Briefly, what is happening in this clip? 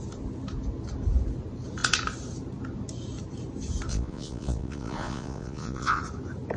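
Hands cleaning and handling the parts of a disassembled IWI Uzi pistol, with a cleaning rod: light rubbing and scraping with scattered small clicks.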